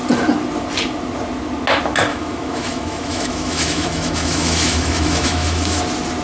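Two sharp clicks a quarter of a second apart, about two seconds in, from engine parts being handled on the bench; a low steady hum underneath, a little louder between about three and a half and six seconds.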